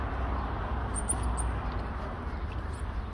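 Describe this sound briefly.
Steady outdoor background noise over a low rumble.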